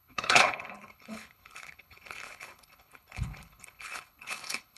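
A black foil blind bag from a My Little Pony Mystery Minis box being crinkled and torn open by hand: scattered crackles, with a louder burst about half a second in and a low thump about three and a half seconds in.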